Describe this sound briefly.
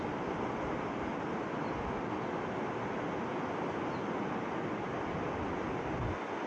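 A steady rushing outdoor noise, with a few faint, short, high chirps scattered through it.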